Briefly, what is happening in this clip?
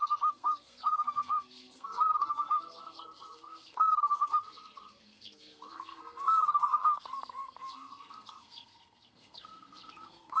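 Zebra dove (perkutut) cooing.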